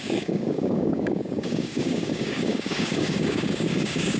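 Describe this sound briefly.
Pressure washer running, a steady rough drone as the spray plays over a fence.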